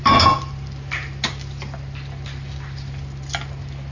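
A single metallic clank of a steel utensil set down on steel, ringing briefly, followed by a few faint taps and scrapes of a spoon stirring in a ceramic bowl.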